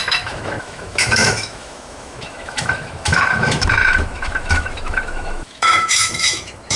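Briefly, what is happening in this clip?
Glass clip-top storage jars (IKEA Korken, 2 litre) being washed in a stainless steel kitchen sink.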